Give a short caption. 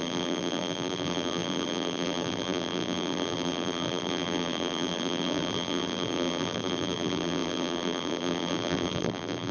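3D snack food extrusion line running.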